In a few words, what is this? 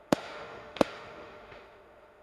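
fireworks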